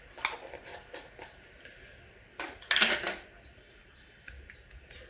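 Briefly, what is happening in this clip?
Kitchen handling sounds from hands working paratha dough on a wooden rolling board.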